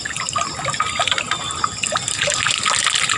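Water trickling and dripping off a bamboo-frame lift net as it is hauled up out of muddy water. The drips and small splashes grow busiest about two and a half seconds in.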